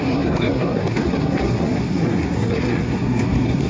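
A boat's engine running steadily under wind noise on the microphone and the wash of water, with a few short, faint high cries from the gulls flying overhead.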